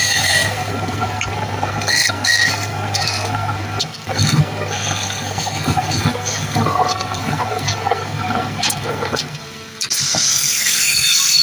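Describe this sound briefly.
Electric wood lathe humming steadily while a hand-held turning chisel cuts into the spinning wooden blank in repeated scraping, hissing passes, with a few sharp clicks of the tool.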